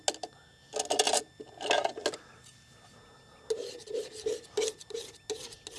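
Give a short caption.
Scraping and rubbing on an oil-painting palette: a few separate strokes.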